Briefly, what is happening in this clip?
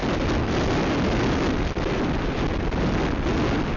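Loud, steady wind buffeting on the microphone of a camera on a moving car.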